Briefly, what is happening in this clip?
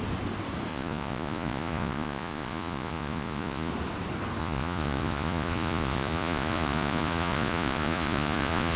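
Steady rushing of river water pouring over a rocky cascade and small waterfall into a pool.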